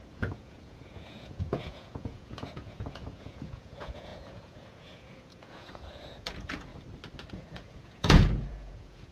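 A door with a metal lever handle being worked, giving a scatter of small clicks and knocks. A loud door thump comes near the end, followed by one softer knock.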